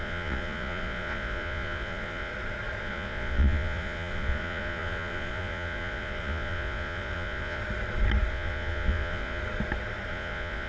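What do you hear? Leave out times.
Caterpillar 140M Series 2 motor grader heard from inside the cab: the diesel engine runs with a steady drone and whine while the machine works, with low rumbling swells and a few sharp knocks and clanks from the frame and blade.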